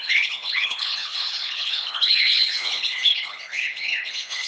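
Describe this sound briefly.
A flock of birds chirping and chattering together: many short, overlapping calls in a dense, unbroken chorus.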